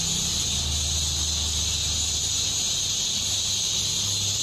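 Steady, high-pitched insect chorus with a faint low hum underneath; it cuts off suddenly at the end.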